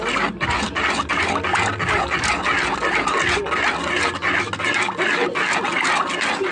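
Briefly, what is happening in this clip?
Spoon stirring a pot of thin gravy, scraping quickly around the pot's bottom and sides in a rapid run of scrapes and light clicks.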